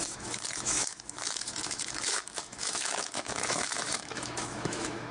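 A Topps Archives football card pack's wrapper being torn open and crinkled, with the cards rustling as they are handled. It is a quick run of crackles and snaps, busiest in the first half, easing to softer rustling near the end.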